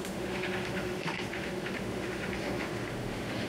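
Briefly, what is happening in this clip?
A person chewing a mouthful of noodles mixed with pickled gherkin, close to the microphone: soft wet clicks and small crunches, faint throughout, over a steady low hum.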